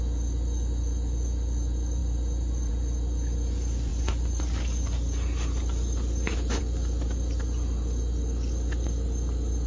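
A cricket chirping in a steady, evenly pulsed high trill over a low steady hum, with a few faint clicks and rustles about halfway through.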